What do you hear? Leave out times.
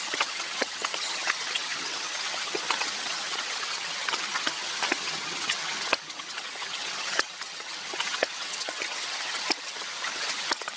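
Steady rain pattering on dead leaf litter, with many scattered drop taps.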